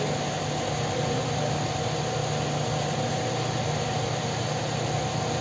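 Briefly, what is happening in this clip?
Steady whirring hum of a running electric fan, with a few small clicks.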